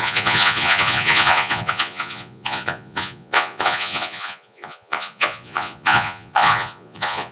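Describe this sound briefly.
A hand mixing a thick yogurt-and-chilli marinade in a stainless steel bowl: wet mixing sounds with many irregular knocks and scrapes against the steel.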